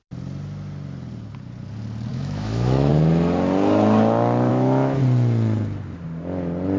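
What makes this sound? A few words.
car engine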